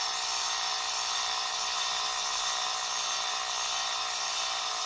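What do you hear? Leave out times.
Small electric motor of a rotating display turntable running with a steady whining hum.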